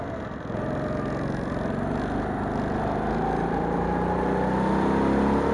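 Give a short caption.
Small go-kart engine heard from the driver's seat, running hard with its pitch rising and falling again and again as the kart accelerates and lifts off through the laps.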